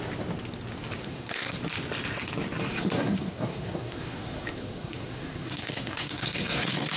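Fairly faint crinkling of plastic packaging as it is handled. It comes in a short burst about one and a half seconds in, another around three seconds, and a longer stretch in the second half.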